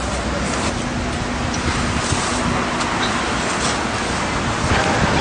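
Steady road traffic noise, with a faint engine hum through the middle.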